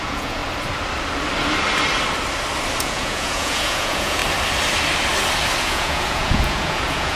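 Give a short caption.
Vehicle sounds: a noisy rush that swells and fades a few times.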